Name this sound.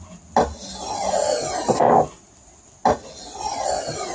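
knife sharpening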